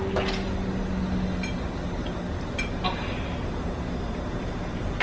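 Metal kitchen tongs clicking and clinking a few times as chicken pieces are picked off a foil-lined tray onto a plate. A low steady hum underneath stops about one and a half seconds in.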